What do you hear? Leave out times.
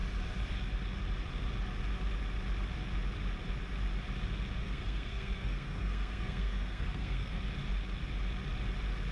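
Flex-wing microlight trike's engine and pusher propeller running steadily in cruise flight, mixed with the rush of air past the open cockpit.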